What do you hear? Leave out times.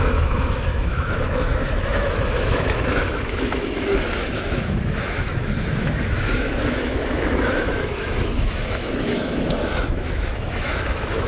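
Wind buffeting an action camera's microphone over the steady rumble and rattle of a mountain bike riding fast down a dirt trail.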